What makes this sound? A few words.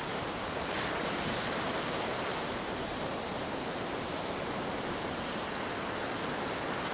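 surf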